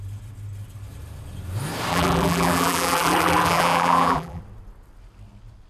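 1973 Plymouth Duster's Ray Barton Hemi V8 running at a low idle, then revving up hard about one and a half seconds in as the car accelerates. It is loud for about two and a half seconds, then falls back to a low rumble near the end.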